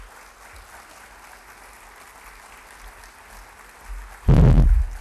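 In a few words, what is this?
crowd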